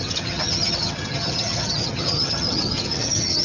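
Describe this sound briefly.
Loft pigeons cooing in low pulses, with wing flaps and scuffling on the cage floor, while a high, quick chirping repeats in the background.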